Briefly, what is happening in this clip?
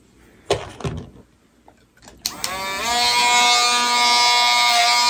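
Handheld pet nail grinder winding down as it is switched off. After a couple of faint clicks it is switched on again.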